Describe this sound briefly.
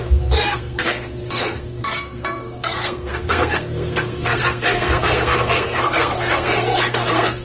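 Margarine sizzling as it melts in a large aluminium wok, while a metal ladle stirs and scrapes around the pan with frequent clinks of metal on metal.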